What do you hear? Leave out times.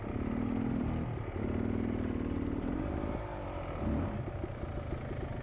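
Enduro dirt bike engine revving in a series of short throttle blips.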